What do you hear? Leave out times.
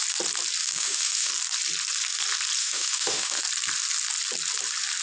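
Sliced onions sizzling in hot ghee in a frying pan: a steady high sizzle.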